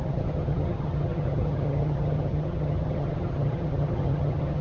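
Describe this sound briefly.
Scania P410 truck under way, heard from inside the cab: a steady low engine drone and road rumble that holds even throughout.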